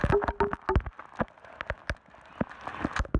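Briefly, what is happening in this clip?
Heavy rain with a steady hiss, broken by many sharp, irregular taps of raindrops striking close to the microphone. Some of the taps carry a short low ring.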